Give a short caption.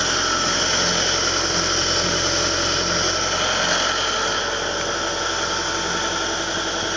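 John Deere diesel engine of an Ingersoll Rand 185 portable air compressor running steadily.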